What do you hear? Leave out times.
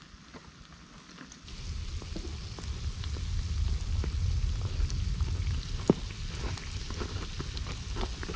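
Biscuits deep-frying in hot oil and eggs with a sausage frying in a cast-iron skillet.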